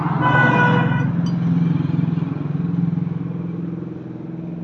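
An engine running steadily with a low pulsing hum. A short horn toot sounds about half a second in and lasts under a second.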